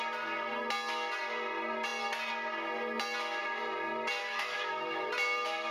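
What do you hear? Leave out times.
Full peal of three swinging church bells tuned D♯, G♯ and B, heard up close in the belfry. The bells were cast in 1508, 1925 and 1952. Their clapper strikes overlap continuously, each stroke leaving a sustained ringing hum.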